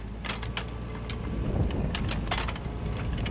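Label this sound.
excavator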